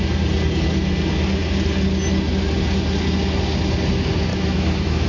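Heavy diesel engine running steadily with a low, even drone, from the truck-mounted concrete boom pump working during the pour.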